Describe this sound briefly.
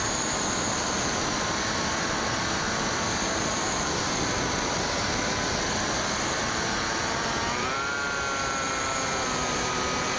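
Electric brushless motor and propeller of a Bixler 2 RC plane running steadily in flight, a droning whine with a noise of wind rushing past the airframe.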